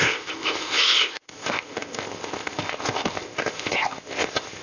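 Rustling and irregular crunching clicks, like clothing and camera handling with steps on loose volcanic ground, with a breathy burst about a second in and an abrupt cut to silence a moment later before the rustling resumes.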